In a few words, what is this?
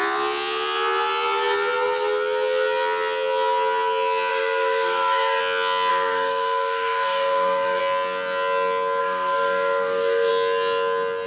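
siren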